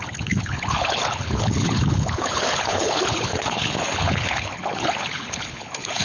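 Shallow water splashing and sloshing as a wet cast net is hauled out, with water streaming off the mesh and feet splashing through the shallows.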